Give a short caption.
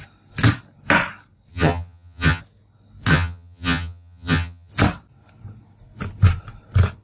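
Kitchen knife chopping garlic and scallion on a wooden cutting board.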